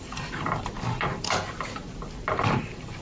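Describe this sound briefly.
Sharp plastic clicks and knocks from handling a plastic fibre optic splitter box and its splice tray.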